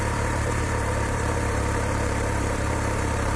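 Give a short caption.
Kawasaki W800 motorcycle's air-cooled parallel-twin engine running steadily.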